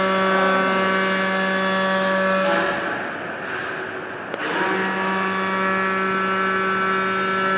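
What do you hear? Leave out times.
Steady machine hum with a clear pitch.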